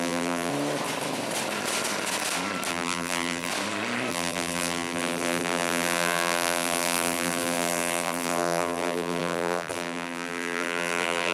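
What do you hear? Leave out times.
Mitsubishi Lancer Evo IX rally car's turbocharged four-cylinder engine driving hard on a stage, its pitch climbing and dropping again and again through gear changes and lifts.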